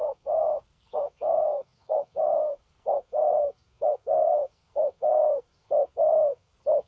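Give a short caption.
Spotted dove cooing.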